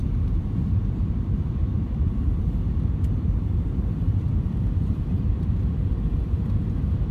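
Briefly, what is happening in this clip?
Airliner cabin noise on the descent: a steady low rumble of engines and airflow, with a faint even hum above it.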